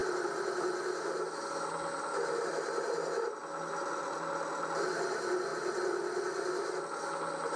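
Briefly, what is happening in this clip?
Bridgeport milling machine running.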